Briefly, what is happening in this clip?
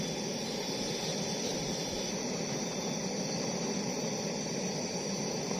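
Steady hiss of a portable gas camping stove burning under a small aluminium pot of simmering seblak broth, with faint high steady tones above it.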